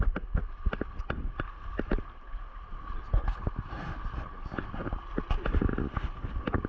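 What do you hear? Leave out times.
Feet wading through shallow river water.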